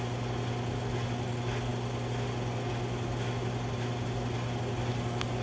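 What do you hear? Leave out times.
Film projector running.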